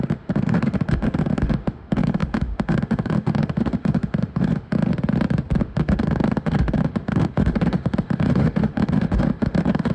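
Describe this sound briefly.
A firework display's barrage of firecracker explosions.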